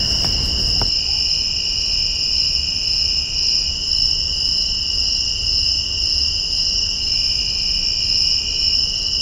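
Chorus of night insects: a steady high-pitched trilling on two pitches, with a lower trill joining in twice for a few seconds.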